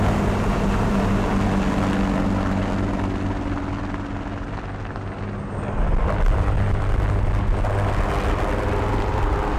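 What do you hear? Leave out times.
Bell AH-1Z Viper attack helicopters running loud and steady as they lift off and fly past, rotor and turbine together.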